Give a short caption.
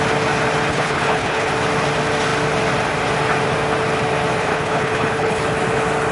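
Engine-driven threshing machine running steadily as Job's tears stalks are fed into it, a continuous hum with a steady tone.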